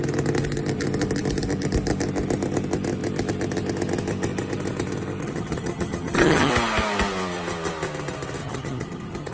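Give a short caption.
Yamaha RD350's two-stroke twin idling through its original expansion chambers.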